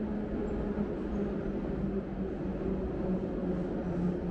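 Metro train pulling into the station alongside the platform, running loudly with a low motor hum that slowly falls in pitch as the train slows.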